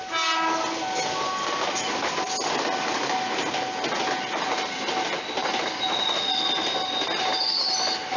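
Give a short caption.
Jakarta electric commuter train passing close through a level crossing, its wheels clattering over the rails.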